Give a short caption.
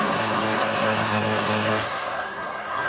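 Suzuki LT80 quad's small two-stroke single-cylinder engine running steadily, just brought back to life after sitting in a barn.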